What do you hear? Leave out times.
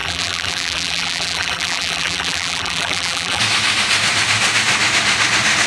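Southern Railway 2-8-0 consolidation steam locomotive working toward and past at close range, its exhaust and rail noise swelling steadily.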